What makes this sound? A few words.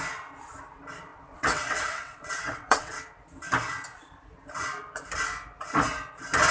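spoon stirring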